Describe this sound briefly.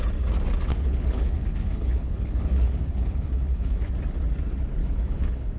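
Off-road vehicle driving across soft desert sand, heard from inside the cabin: a steady, loud low rumble of engine and tyres, with a few knocks and rattles as it rides over bumps in the sand.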